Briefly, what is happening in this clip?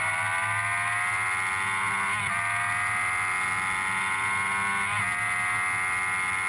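Sport motorcycle engine under full-throttle acceleration.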